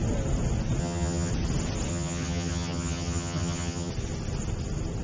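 Hot air balloon propane burner firing, a loud steady rushing roar.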